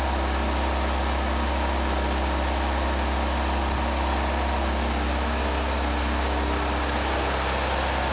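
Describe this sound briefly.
Fuel-injected 2.5-litre Iron Duke (Pontiac 151) four-cylinder of a 1982 Chevrolet Citation idling steadily.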